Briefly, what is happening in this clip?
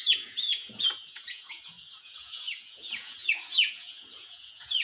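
12-day-old Australorp chick peeping loudly and insistently.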